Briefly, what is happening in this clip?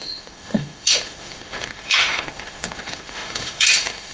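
Scattered light clicks and small metallic clinks from hands fitting a handlebar switch housing and its wiring onto a motorcycle's handlebar.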